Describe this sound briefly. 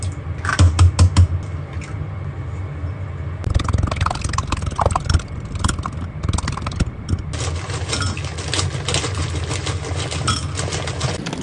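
Egg cooking sounds.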